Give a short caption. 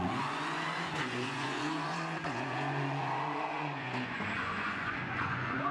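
Rally cars racing past on a tarmac street stage, their engines revving hard and falling away again and again through gear changes and braking, with tyres squealing.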